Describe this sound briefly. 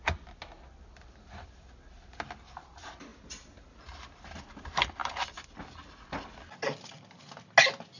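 Scattered sharp clicks and taps of a plastic humidifier housing being handled and its base screws being undone with a screwdriver.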